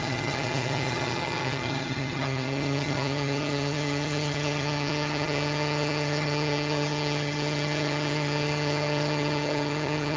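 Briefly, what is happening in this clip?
Case IH MX150 tractor's six-cylinder diesel running hard and steady under full load, pulling a weight-transfer sled.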